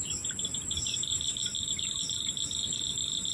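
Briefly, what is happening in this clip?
Insects chirring steadily in a high-pitched drone.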